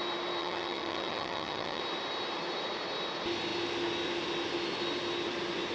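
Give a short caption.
Boeing 767 airliner's jet engines running on the apron: a steady rushing noise with a high whine and a lower hum.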